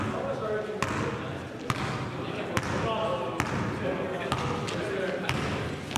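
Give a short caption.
Basketball game sounds: a basketball bouncing repeatedly on the gym floor amid players' shouted calls, with the echo of a large gym.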